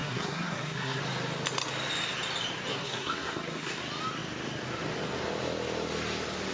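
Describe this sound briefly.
A small engine running steadily, a constant low hum.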